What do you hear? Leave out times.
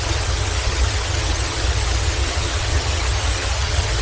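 Loud, steady static hiss with a low hum beneath it, unchanging throughout.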